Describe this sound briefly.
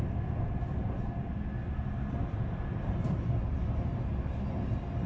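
Steady low rumble of a moving passenger train, heard from inside the carriage.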